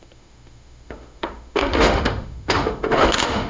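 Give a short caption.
A large bolt and washer handled and set down on thin aluminium sheet.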